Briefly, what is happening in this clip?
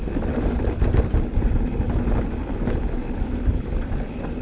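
Mountain bike riding down a dirt trail: a steady rumble of wind and tyres, with the bike rattling in many quick ticks throughout.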